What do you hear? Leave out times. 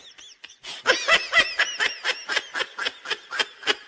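High-pitched giggling laughter.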